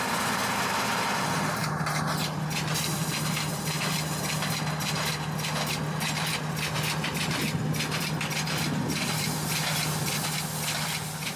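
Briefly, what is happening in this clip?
Engine of a converted Agrifac ZA-215 beet harvester running steadily under load.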